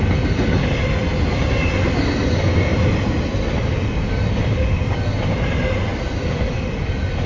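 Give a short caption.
Double-stack intermodal container train rolling past, its freight cars' wheels rumbling and clattering on the rails.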